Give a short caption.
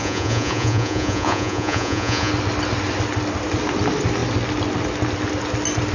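Masala paste frying gently in butter in a non-stick pan on low heat as sliced button mushrooms are tipped in, a soft even sizzle under a faint steady hum.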